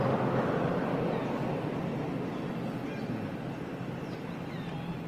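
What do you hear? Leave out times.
A passing vehicle's engine and road noise, fading steadily away.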